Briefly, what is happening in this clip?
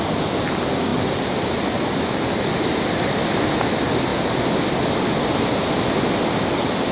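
Steady outdoor hiss with no distinct events, even and unchanging throughout.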